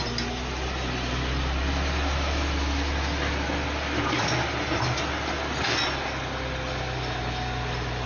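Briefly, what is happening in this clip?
Diesel engine of a Kato HD450SE hydraulic excavator running steadily as the machine works, its low note shifting a few times.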